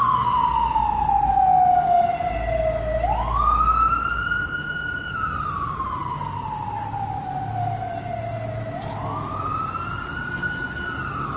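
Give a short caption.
Fire apparatus siren on a slow wail.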